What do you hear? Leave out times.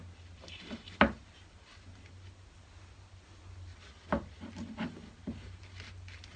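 Glued, mitred wooden picture-frame pieces and the plastic corner blocks of a strap frame clamp being pressed and adjusted by hand during glue-up: scattered clicks and knocks.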